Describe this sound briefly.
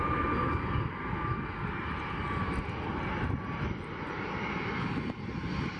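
Boeing 757-200 jet engines on final approach.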